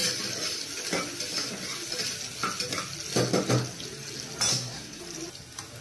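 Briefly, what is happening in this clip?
Sliced onions and whole spices sizzling steadily in hot oil in a pressure-cooker pot.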